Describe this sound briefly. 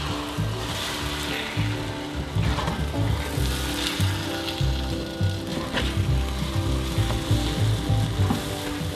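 Egg omelette with bread pieces sizzling as it fries in a nonstick pan.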